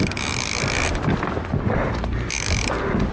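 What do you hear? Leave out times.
Fishing reel drag buzzing in several short bursts as a hooked sturgeon pulls line off the reel, with scattered knocks between the bursts.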